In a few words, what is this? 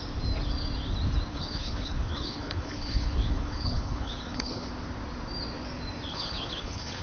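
bird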